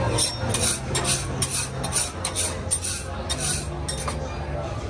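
Metal spatula scraping across a flat-top griddle in about ten quick, short strokes, roughly two or three a second, stopping about four seconds in.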